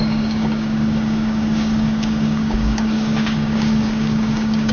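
A few light, scattered metal clicks and taps as a bench-type valve spring compressor is set over a valve on a cylinder head, over a steady low hum.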